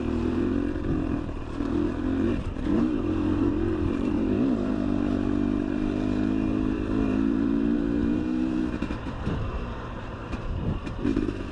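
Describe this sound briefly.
Husqvarna TE250i single-cylinder two-stroke dirt bike engine running under a rider, its pitch rising and falling with the throttle.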